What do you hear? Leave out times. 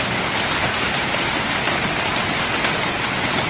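Steady rain shower falling: an even hiss with a fine patter of drops.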